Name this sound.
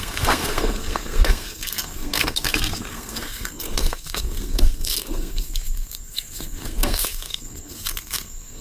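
bamboo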